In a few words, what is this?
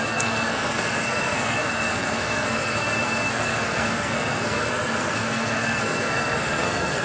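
truck engine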